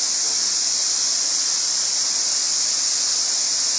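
Steady, high-pitched insect chorus, an even unbroken hiss with no pauses.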